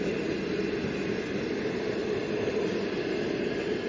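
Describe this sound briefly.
Green passenger train coaches rolling past close by, steel wheels running on the rails.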